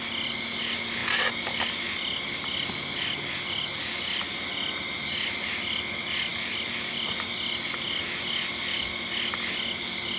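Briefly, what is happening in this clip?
Night chorus of insects and frogs.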